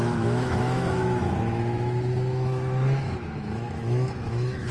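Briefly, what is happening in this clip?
1991 Polaris Indy 400 snowmobile's two-stroke engine running under throttle.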